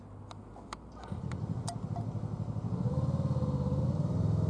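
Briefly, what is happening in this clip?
A few sharp clicks.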